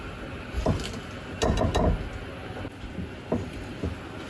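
A utensil clinking and knocking against a mixing bowl while cake batter is stirred gently. The knocks are scattered, with a louder cluster of several about two seconds in.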